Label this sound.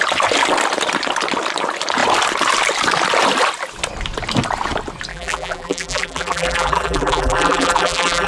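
water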